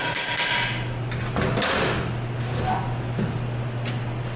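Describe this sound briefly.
A hammer rapping on a Ford A4LD transmission case.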